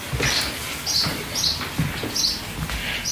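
A small bird chirping over and over in short, high notes a few times a second, with faint footsteps underneath.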